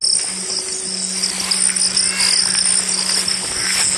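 Crickets and other insects trilling steadily in the weeds, a continuous high-pitched chorus, with a faint low steady hum underneath.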